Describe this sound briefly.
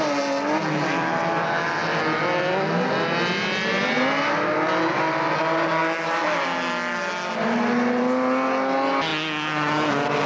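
Rallycross racing cars with their engines revving hard. The pitch climbs through each gear and drops sharply at each shift, over and over, with several engines overlapping.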